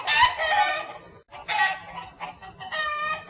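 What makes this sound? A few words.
chicken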